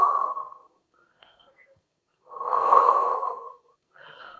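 A woman breathing audibly close to the microphone while holding a deep stretch: one breath at the start and another about two and a half seconds in, each about a second long, with a fainter short one near the end.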